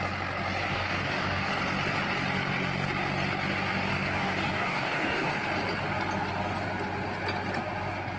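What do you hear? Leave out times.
Swaraj tractor's diesel engine running steadily under load while its Shaktiman rotavator churns the soil.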